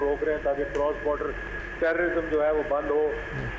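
Speech only: a man talking over a telephone line, his voice thin and cut off at the top, with a faint steady tone behind it.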